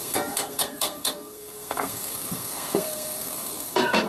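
Diced onions sizzling in olive oil in a cast-iron skillet while a plastic spatula stirs them, knocking against the pan about five times in the first second and a half and a few more times later. About four seconds in, a glass lid is set on the skillet with a ringing clatter, the loudest sound.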